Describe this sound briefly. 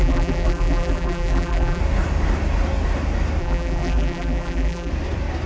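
WDM3D diesel-electric locomotive's engine running with a steady, deep rumble.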